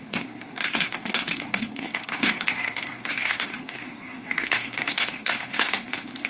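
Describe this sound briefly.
A baby shaking a plastic bead rattle.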